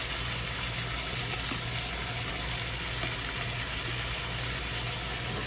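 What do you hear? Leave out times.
Chicken pieces frying in hot olive oil in a pan on high heat, a steady sizzle as more pieces go in. A few sharp clicks cut through it.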